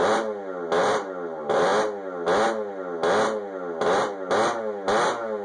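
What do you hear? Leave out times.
Yamaha Vino Classic scooter engine through a tuned, loud aftermarket exhaust, revved by hand on the throttle.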